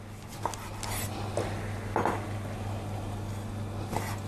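Lemon being zested on a grater: faint scraping with a few light taps, over a steady low hum.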